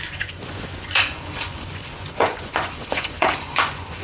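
White plastic spoon knocking and scraping against a plastic mixing bowl as an egg is stirred into mashed tofu: a couple of separate knocks, then a run of quick taps about three a second from the middle on.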